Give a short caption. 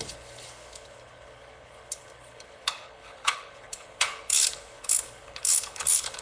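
Hand ratchet wrench being swung back and forth on a bolt, each return stroke giving a burst of ratchet clicks.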